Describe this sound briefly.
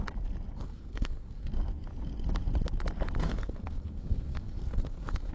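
Hardtail mountain bike clattering over a rocky trail, heard through a camera taped to the handlebars: a constant run of irregular rattles and knocks from the bars and frame, over a low rumble of wind and tyres.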